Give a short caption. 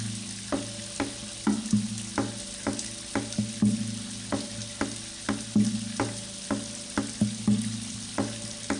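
Soundtrack percussion.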